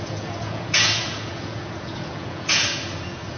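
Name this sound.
train horn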